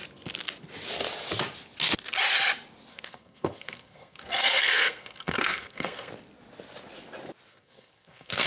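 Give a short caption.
Large cardboard bike shipping box being torn open and pulled off: cardboard ripping, scraping and rubbing in uneven strokes.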